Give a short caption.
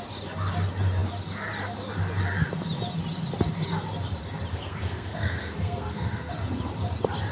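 Flock of rock pigeons feeding on a concrete rooftop.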